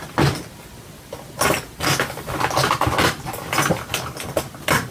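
Irregular light clicks and taps of makeup products being handled: cases, brushes and containers knocked and set down, a few sharp taps spread over the seconds with quiet gaps between them.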